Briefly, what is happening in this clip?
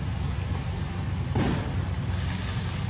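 Steady low outdoor rumble, like wind on the microphone.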